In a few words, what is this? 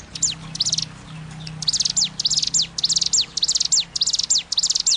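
prinia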